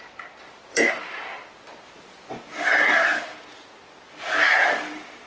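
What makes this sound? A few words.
wooden jig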